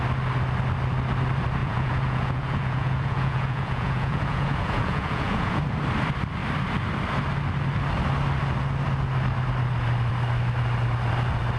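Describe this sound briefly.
Motorcycle engine running at a steady cruising speed under a continuous rush of wind over the camera.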